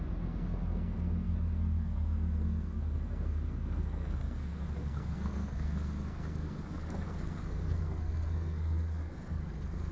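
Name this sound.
boat engine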